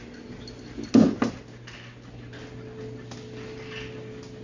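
A loud knock about a second in, then the small motor of a motorised flopping-fish cat toy humming steadily from about halfway on, with faint taps as the fish flaps on the floor.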